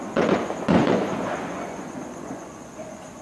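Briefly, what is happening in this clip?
A fireworks display: a string of sharp bangs from bursting shells.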